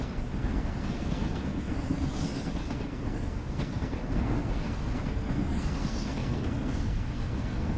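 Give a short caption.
Double-stack container well cars of a freight train rolling past close by: a steady low rumble of steel wheels on the rails.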